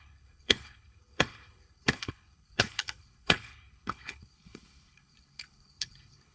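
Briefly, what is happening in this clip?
Small hatchet chopping wood into kindling.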